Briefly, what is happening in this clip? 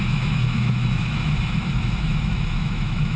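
Lancia Delta Integrale's turbocharged four-cylinder engine running hard, its note rising and falling with speed, with wind rushing over a roof-mounted microphone.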